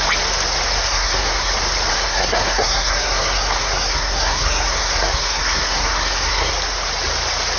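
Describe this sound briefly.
Shallow, rocky creek riffle flowing over stones, a steady rushing hiss, with a few faint clicks here and there.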